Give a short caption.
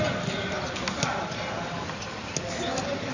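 Players' voices talking in the background.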